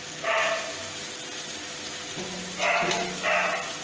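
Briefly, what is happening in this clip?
Vegetables and spices frying in an aluminium kadai with a steady sizzle. Four short loud cries sound over it in the background.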